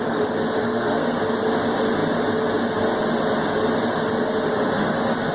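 Steady machine hum: even noise with a constant low tone and no change in level.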